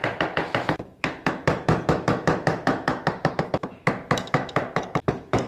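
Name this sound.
mallet and chisel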